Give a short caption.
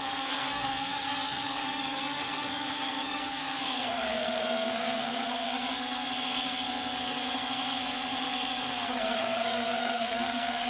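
FPV quadcopter's electric motors and propellers whining steadily in flight.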